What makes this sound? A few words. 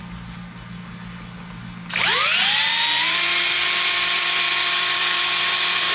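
drill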